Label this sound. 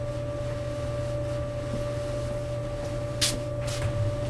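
clothes dryer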